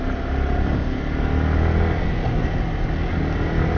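Yamaha R15 motorcycle's single-cylinder engine running at fairly steady revs while riding a dirt trail.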